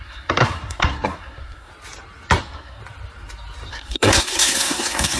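A ball being struck. There are several sharp thuds about a second apart early on, and the loudest hit comes about four seconds in.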